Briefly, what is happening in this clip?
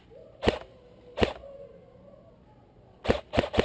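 Airsoft gunfire.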